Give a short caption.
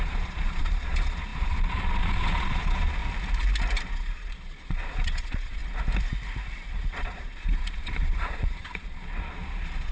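Downhill mountain bike descending a dirt trail: wind buffeting the helmet camera's microphone as a heavy rumble, with tyre noise and the bike rattling and clicking over bumps.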